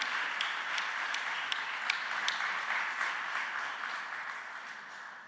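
Audience applauding, a dense patter of many hands clapping that fades away over the last two seconds.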